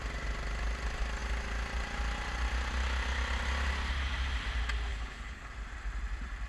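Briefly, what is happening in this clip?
Go-kart engine heard from on board, revving up and easing off again and again through the corners, its pitch rising and falling.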